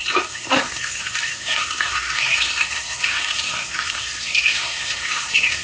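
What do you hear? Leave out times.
Ducks dabbling and pecking at wet mash, their bills making wet slapping and slurping sounds.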